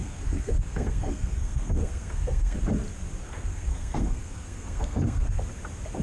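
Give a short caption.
Small waves slapping and lapping against the hull of a small boat in irregular splashes, over a low rumble of wind on the microphone.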